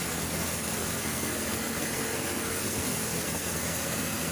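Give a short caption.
Power-driven drum paddy thresher running steadily while threshing rice paddy: a constant mechanical drone and hum under a rushing noise of straw and chaff being blown out of the machine.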